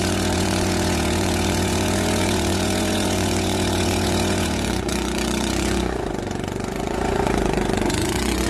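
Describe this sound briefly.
Small stationary engine driving a boat's long-shaft propeller, running steadily under way.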